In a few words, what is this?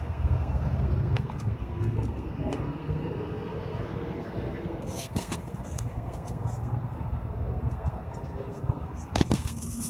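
car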